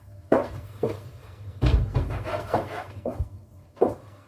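A few separate knocks and bumps of household handling in a small kitchen. The sharpest comes about half a second in and another near the end, with a busier patch of clatter in between.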